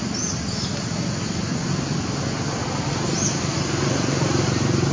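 Steady low outdoor background rumble, like distant traffic, with a few faint high chirps near the start and again after about three seconds.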